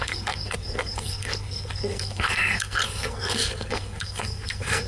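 Close mouth sounds of a man chewing a mouthful of raw beef laab with fresh vegetables: wet clicks and crunches, busiest between about two and a half and three and a half seconds in.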